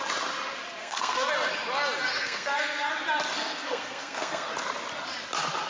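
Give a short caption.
Pickleball rally in a large indoor hall: sharp pops of paddles striking the plastic ball and the ball bouncing on the court.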